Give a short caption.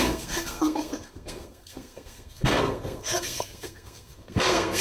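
A small dog barking.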